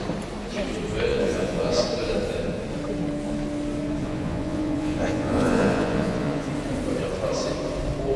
Recording of the beginning of the traditional mass in the St-Martin de Ré church. Good luck to everyone who want to listen to this !